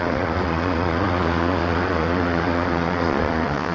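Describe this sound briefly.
Steady loud rushing noise from riding a bicycle along a busy city street, with car traffic passing close alongside.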